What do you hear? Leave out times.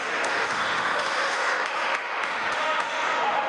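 Basketball being dribbled and bouncing on a gym floor during a game, with raised voices calling out now and then, all echoing in a large sports hall.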